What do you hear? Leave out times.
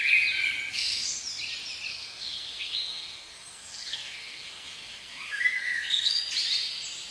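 Several birds chirping and singing in bursts of quick, overlapping chirps.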